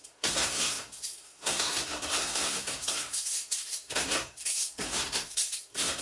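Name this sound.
cutlery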